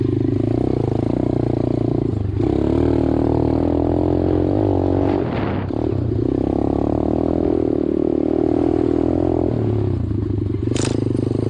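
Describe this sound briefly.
125cc dirt bike engine running under way.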